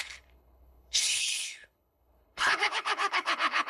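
Two short bursts of scratchy noise, the first near the start and the second about a second in. Then a man's high-pitched, rapid laughter from about two and a half seconds in, pulsing about eight times a second and dropping slightly in pitch.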